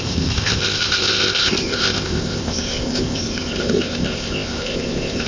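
A small bird chirps a quick run of short, falling high notes about three seconds in, over a low steady rumble.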